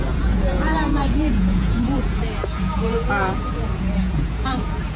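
Busy roadside street: the low, steady rumble of a motor vehicle running close by, with people's voices talking in short bursts over it.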